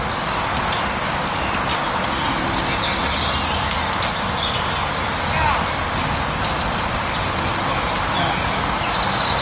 Silence Valley, Olivais Sul 1800 Lisboa, Portugal - Quarantine Park
"Sillence Valley" a park that retains its name againg because of the quarantine period, much less cars, much more birds. Recorded with a SD mixpre6 and a pair of clippy primo 172 in AB stereo configuration.
Área Metropolitana de Lisboa, Portugal, March 2020